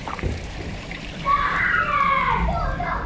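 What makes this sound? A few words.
water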